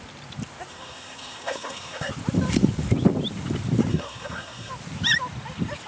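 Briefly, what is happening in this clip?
A group of dogs and puppies barking and yelping at a distance, in short scattered calls, with bursts of low rumble in between.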